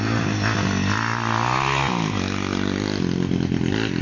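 Dirt bike engine revving hard as the bike accelerates along the track. Its pitch climbs, drops sharply about one and a half seconds in, then runs lower and steadier as the bike pulls away.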